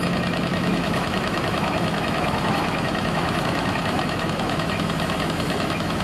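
Tram rolling slowly past close by: a steady rumble of its motors and wheels on the rails with a low hum.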